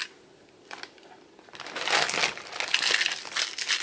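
Clear plastic bag crinkling as it is handled: a brief rustle at the start, then steady crinkling from about two seconds in.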